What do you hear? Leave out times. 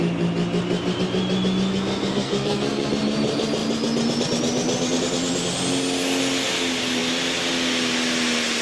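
International Harvester Pro Farm pulling tractor's turbocharged 466-cubic-inch engine running hard under load.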